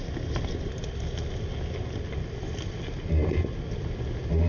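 Toyota 4Runner engine running low and steady as the SUV crawls over rocks, surging briefly with throttle about three and a half seconds in and rising again near the end.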